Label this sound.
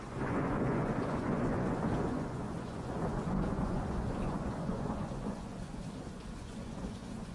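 thunder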